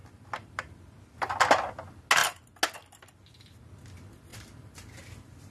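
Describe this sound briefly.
Hard plastic toy ice cream truck being handled and turned.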